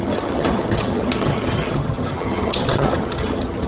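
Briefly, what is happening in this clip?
A square of origami paper being folded and its creases pressed tight by fingers on a tabletop: irregular paper clicks and rustles.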